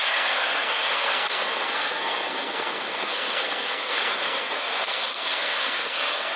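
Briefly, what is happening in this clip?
Boeing 787-10 airliner's Rolls-Royce Trent 1000 jet engines at approach power as it passes low on final approach, gear down.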